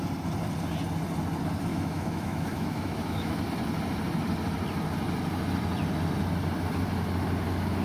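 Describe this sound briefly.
Sumo World rice combine harvester's diesel engine running steadily as the machine cuts and threshes ripe rice.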